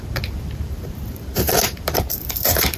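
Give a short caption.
Adhesive strips and stickers being peeled off a cardboard slipcover and a plastic Blu-ray case.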